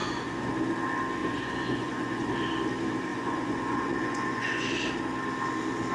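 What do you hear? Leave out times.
Steady hum of a CO2 laser engraver and its fume filter box running during an engraving pass, with a few brief, faint higher whirs as the laser head moves.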